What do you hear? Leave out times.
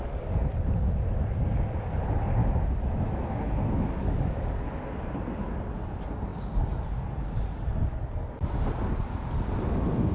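Wind buffeting the microphone: a loud, low rumble that swells and eases unevenly with the gusts.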